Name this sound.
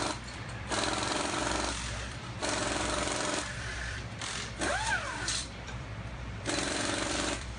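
impact wrench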